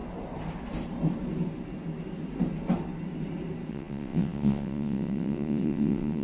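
Passenger train running along the track: a steady rumble of wheels on rail, with a few sharp clicks at irregular moments.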